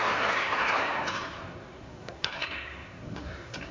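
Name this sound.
applause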